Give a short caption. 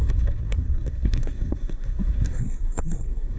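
Low, steady wind rumble on the microphone of a camera riding on a moving bicycle, with many irregular clicks and knocks from the bike rolling over a rough concrete street.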